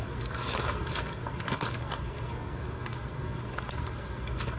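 Scattered light clicks and rattles of dry cat food, over a steady low background hum.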